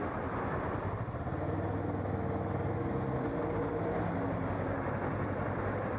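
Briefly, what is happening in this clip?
Motorcycle engine running at low speed in slow city traffic, with steady wind and road noise on the helmet-mounted microphone.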